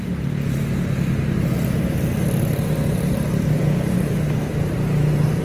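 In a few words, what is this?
engine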